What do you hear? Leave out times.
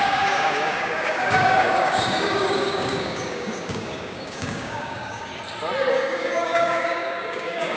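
A basketball being dribbled on a sports-hall court, with players' and spectators' indistinct shouts and calls echoing through the hall.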